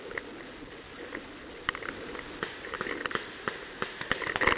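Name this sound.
paintball marker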